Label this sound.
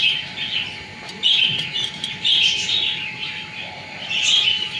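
budgerigar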